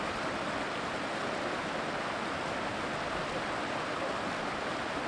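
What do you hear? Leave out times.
River rapids rushing steadily over and around boulders.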